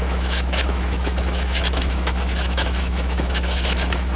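Marker pen drawing along a wooden blank, tracing the edge of a curved pattern strip: a series of short, faint strokes over a steady low hum.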